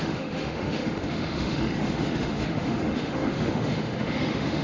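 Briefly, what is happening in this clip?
Car driving on an unpaved dirt road, heard from inside the cabin: a steady rumble of tyres on the rough surface, with many small rattles and knocks from the body and interior.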